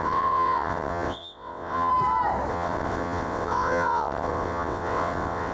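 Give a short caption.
Shouts and calls from people at a water polo game, over splashing water from the players swimming.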